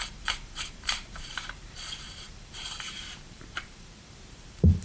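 Threaded metal pommel section of a lightsaber hilt being unscrewed by hand: a quick run of light scrapes and clicks from the threads, then soft rubbing. A single low thump near the end.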